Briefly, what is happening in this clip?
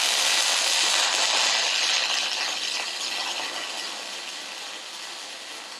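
Arc welding an inner C onto a 14-bolt axle tube.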